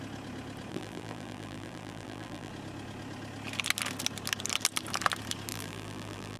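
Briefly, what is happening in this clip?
A car's tyre rolling over hollow plastic toys and crushing them.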